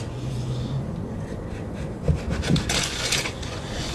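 Knife cutting through a round of cornbread on parchment paper: a few short scratchy strokes, the loudest about three seconds in.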